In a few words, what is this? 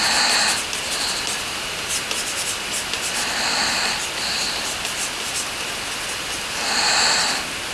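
breathing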